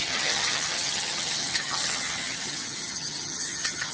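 Hot oil sizzling steadily in an iron wok as small pieces of food fry, with a couple of sharp pops.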